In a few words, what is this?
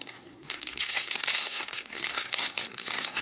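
foil wrapper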